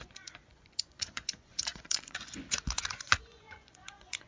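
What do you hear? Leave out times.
Irregular light clicks and ticks as fingers work a flat ribbon cable loose from its plastic connector on an LG LED monitor's main board. The clicks come in scattered clusters rather than a steady rhythm.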